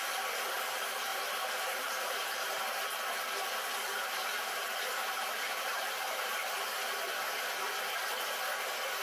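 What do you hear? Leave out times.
Rushing water of a river and a rocky forest stream, a steady even rush.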